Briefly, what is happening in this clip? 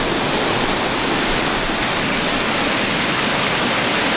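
Creek water rushing steadily over a small spill of rocks.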